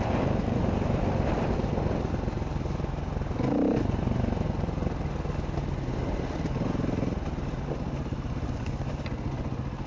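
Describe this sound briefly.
Off-road dirt bike engines running on a trail.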